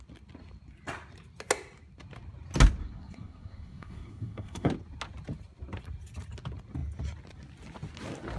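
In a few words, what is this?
door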